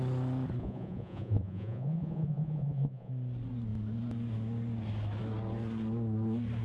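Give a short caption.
Rally car engines driven hard, one car after another. The engine note climbs sharply under acceleration and drops back at each gear change or lift, and several passes end in a falling sweep.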